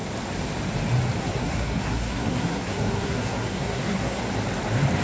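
Steady rush of a fast, muddy stream, with the faint low engine note of a Maruti Suzuki Gypsy 4x4 coming down the gravel bank beneath it, swelling briefly about a second in and again near the end.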